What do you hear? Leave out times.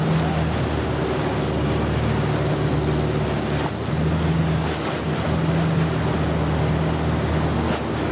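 Long-tail boat's engine running steadily at cruising speed, loud and close as heard from on board, with water rushing past the hull.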